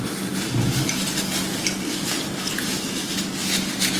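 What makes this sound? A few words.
spoon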